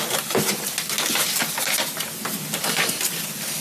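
Small plastic Lego pieces clicking and rattling as they are handled and pressed together: scattered light, irregular clicks.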